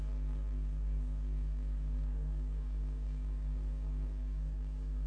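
Steady electrical mains hum with a stack of steady overtones, loud and unchanging.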